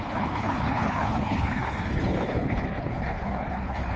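Wind buffeting the phone's microphone in a steady, irregular rumble, mixed with the distant noise of a jet airliner's engines on the runway.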